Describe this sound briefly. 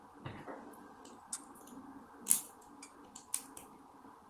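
Small plastic Lego bricks clicking as they are handled and snapped together by hand: a scattered run of sharp clicks.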